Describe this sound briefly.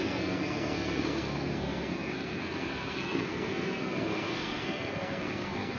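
Steady road traffic: motor vehicle engines running close by, an even low hum with no distinct events.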